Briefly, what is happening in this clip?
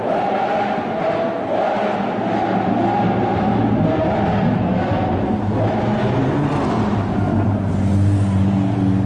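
Bugatti Veyron's quad-turbo W16 engine running at low speed with a steady low hum as the car creeps along.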